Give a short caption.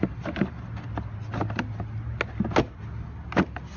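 Hard plastic clicks and knocks as the black plastic belt cover of a Troy-Bilt TB200 mower is pushed and worked back into place by hand. A scatter of light clicks comes first.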